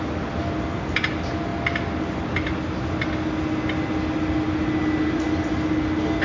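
Steady mechanical drone of a gut ship's grab crane machinery at work, heard from a distance, with a hum that grows stronger from about two seconds in. Several sharp metallic clicks come between one and four seconds in, and a short clank sounds near the end.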